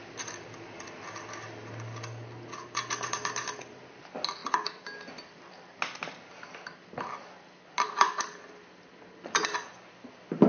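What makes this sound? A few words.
metal tools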